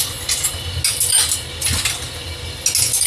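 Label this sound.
clinking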